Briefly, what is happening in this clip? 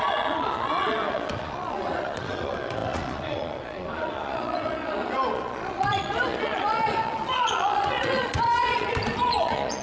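A basketball bouncing on a hardwood gym floor during play, mixed with the voices of players and spectators, all echoing in a large gymnasium.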